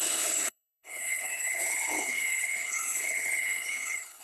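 Electric hand mixer running with a steady whine, its twin beaters whisking cake batter in a stainless steel bowl. The sound cuts out briefly just under a second in, then resumes and fades away near the end.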